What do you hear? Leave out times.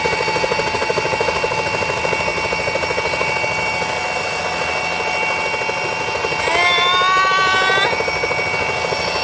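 Helicopter turbine whine and rotor noise heard from inside the cabin, running steadily.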